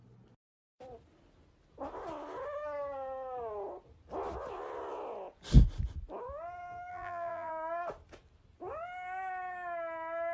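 Grey kitten yowling at a hand that reaches for the stuffed toy it is clutching: possessive, warning yowls. There are three long drawn-out calls of about two seconds each, each rising and then sliding down in pitch. Between the first two come a noisy rushing sound and a sharp thump.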